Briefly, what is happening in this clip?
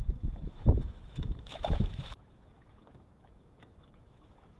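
Loud wind buffeting and handling rumble on the camera microphone.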